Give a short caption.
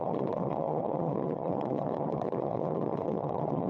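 Wind rushing over a bike-mounted action camera on a road bike ridden fast, a steady rush with scattered faint ticks from the road surface.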